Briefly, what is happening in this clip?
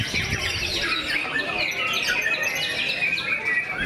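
Many caged white-rumped shamas singing at once: a dense, overlapping tangle of quick whistles, trills and chattering notes, over a low murmur of people talking.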